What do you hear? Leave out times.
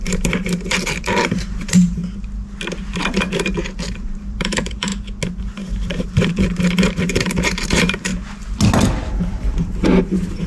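Tools and small metal parts being handled on a workbench as a turntable's motor assembly is dismantled: scattered small clicks, taps and scrapes.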